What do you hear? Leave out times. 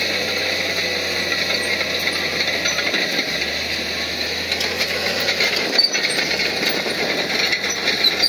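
Crawler bulldozer working: its diesel engine runs steadily under a continuous metallic clatter of the tracks, with scattered sharp clicks.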